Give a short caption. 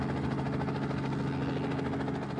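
Multirotor camera drone's propellers whirring steadily at close range.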